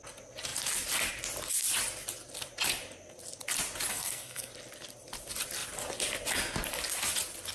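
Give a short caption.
Glossy slime being squeezed, stretched and folded by hand, giving irregular sticky crackles and clicks.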